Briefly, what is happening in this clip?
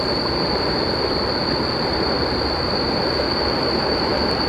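River water rushing through rock rapids, a steady rush of noise, with a steady high-pitched whine over it.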